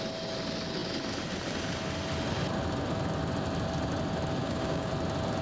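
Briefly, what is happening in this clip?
Helicopter in flight heard from inside the passenger cabin.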